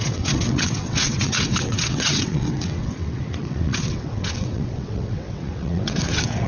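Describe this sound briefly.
Handling noise while a freshly caught largemouth bass is held.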